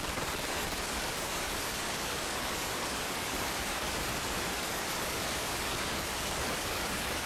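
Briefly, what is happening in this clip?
Loud, even hiss of static across all pitches, with no engine or motor tone in it. This is typical of the empty audio channel of an analog FPV video receiver, as recorded by a Fat Shark Dominator2 headset.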